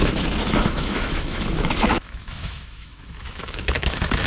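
Mountain bike riding down a wet dirt trail: tyres rolling over mud and leaves with wind rumble on the bike-mounted camera's microphone. About two seconds in this cuts off suddenly to a quieter sound, and the bike's tyre noise grows louder again as it approaches near the end.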